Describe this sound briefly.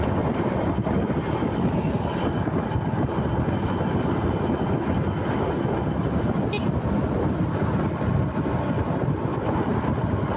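Motorcycle riding at a steady speed: a constant rush of wind on the microphone mixed with engine and road noise.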